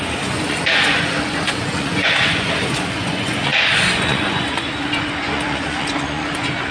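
Steady outdoor hum like distant traffic, with three short rushing bursts about a second and a half apart.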